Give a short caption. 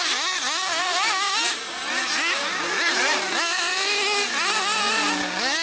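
Several 1/8-scale buggies' .21 two-stroke nitro (glow) engines racing together, overlapping, each one's pitch rising and falling over and over as it accelerates and backs off around the track.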